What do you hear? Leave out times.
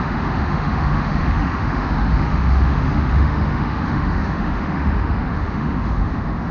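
Steady urban road traffic: vehicles running past with a continuous low rumble.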